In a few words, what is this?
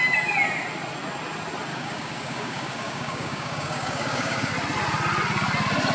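animal call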